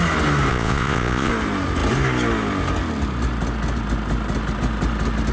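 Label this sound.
snowmobile engine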